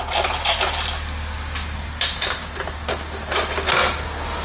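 Irregular metallic clicks and taps as the bolts and washers holding a Honda Grom's side fairing are backed off by hand, with one louder clack about four seconds in.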